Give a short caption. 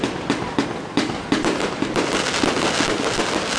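Aerial fireworks display.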